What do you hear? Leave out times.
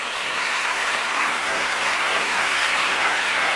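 The trio's last chord on yangqin, cello and piano dies away.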